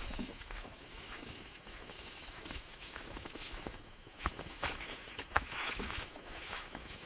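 Insects chirring in one steady high-pitched drone, with a few footsteps and rustles through brush in the second half.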